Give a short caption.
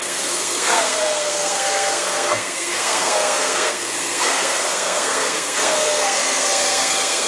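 Handheld hair dryer blowing steadily on hair close to the head. Its whine dips briefly in pitch and recovers several times.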